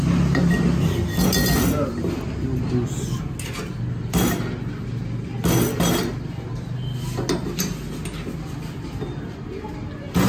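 Sharp metallic clinks of steel telescopic-fork parts knocking together as the damper cylinder and inner fork tube are handled and fitted by hand. There are about six separate clinks, over a steady low background hum.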